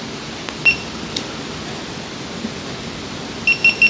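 GoPro Hero Session action camera: its button clicks once and the camera gives a short high beep about a second in. Near the end comes a quick run of short high beeps, the camera's signal that it is stopping recording and shutting off.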